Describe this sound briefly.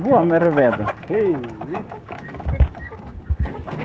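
Doves cooing in a coop: a few drawn-out coos that rise and fall in pitch.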